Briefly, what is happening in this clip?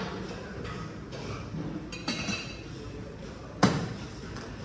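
Dumbbells clanking in a weight room: a few sharp metal knocks.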